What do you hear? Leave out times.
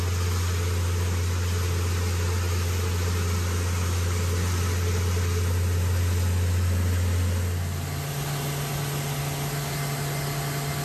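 Motor cruiser's engine running steadily under way, a loud low drone.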